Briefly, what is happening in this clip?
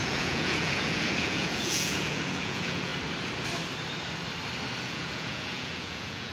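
Busy road traffic: trucks and motorcycles passing close by, engines running over tyre noise.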